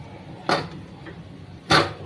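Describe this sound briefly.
Metal spatula stirring sabudana khichdi in a metal kadhai, scraping through the pearls and knocking the pan.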